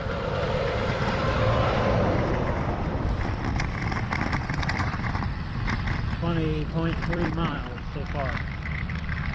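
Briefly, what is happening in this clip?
Steady wind and road noise on a moving road bicycle's camera microphone, with passing motor traffic swelling and fading.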